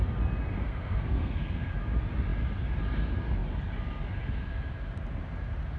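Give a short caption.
Twin-engine jet airliner climbing away after takeoff: a steady engine roar, heavy in the low end, that slowly fades as the plane recedes.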